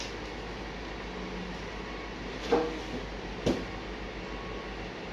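Self-loading platform truck's machinery running steadily while it handles a steel shipping container, with two loud metal clanks about a second apart near the middle.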